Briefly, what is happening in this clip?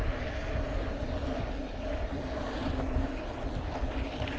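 Mountain bike riding fast over a dirt track: wind rushing over the microphone and the tyres rumbling on dirt.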